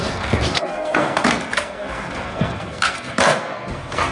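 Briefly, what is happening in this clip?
A skateboard rolling, with several sharp clacks and slams of the board: the pops and landings of tricks.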